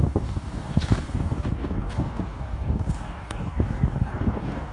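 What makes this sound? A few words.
wind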